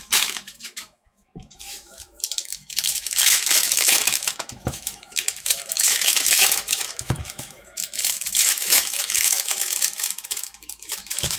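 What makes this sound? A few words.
card pack wrapper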